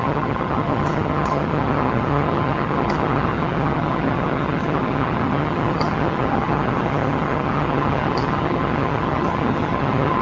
Neustadt-Nord, Cologne, Germany - parking area near railroad
parking in front of dance center, people leaving the building, drops, trains, early winter night ambience
(Sony PCM D50)